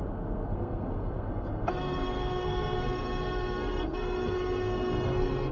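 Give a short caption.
Steady road and engine noise from inside a moving car.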